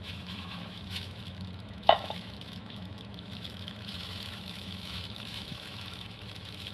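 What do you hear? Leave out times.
Chili powder being mixed into sticky rice porridge in a stainless steel pot, by a hand in a plastic glove and a spoon.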